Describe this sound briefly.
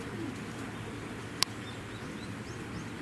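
A bird chirping a quick run of about ten short, high notes over a steady low background noise.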